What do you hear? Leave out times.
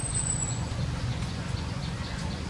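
Outdoor background.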